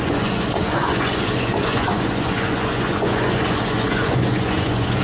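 Okra in masala sizzling softly in a nonstick kadai, a steady quiet hiss, with a few faint taps of the spatula against the pan.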